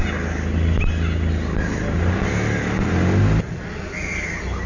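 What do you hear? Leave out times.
Crows cawing on and off, with a few sharp clicks scattered through.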